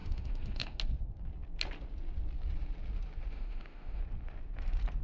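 Mountain bike rolling on icy pavement during a backwards wheelie: a low steady rumble with a few sharp clicks and crunches, the loudest about a second and one and a half seconds in.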